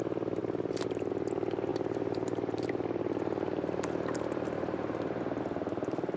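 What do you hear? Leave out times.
An engine hums steadily, its tone wavering slowly, with scattered small clicks and crackles from hands handling a fish wrapped in a cloth.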